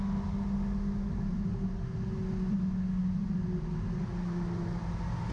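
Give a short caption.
Ferrari 458 Italia's V8 droning at a steady highway cruise, heard from inside the cabin over tyre and road noise.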